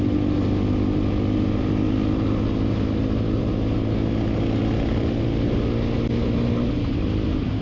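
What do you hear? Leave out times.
Motorcycle engine running at a steady cruising speed, heard from the rider's seat with wind rushing past.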